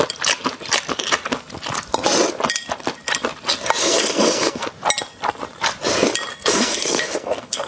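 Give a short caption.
Close-up eating sounds: noodles slurped in several bursts and chewed, with chopsticks clicking against a bowl.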